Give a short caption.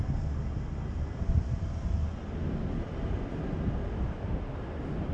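City street traffic heard from a moving car.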